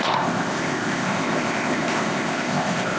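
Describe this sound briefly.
Tank water splashing and streaming as a live king crab is lifted out of a seafood tank, over a steady rush of running water.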